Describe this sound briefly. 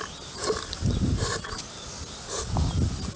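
Hands working a bottle gourd fish trap, pulling its bamboo sticks out: short scrapes and clicks of the sticks, with low rustling handling noise in bursts.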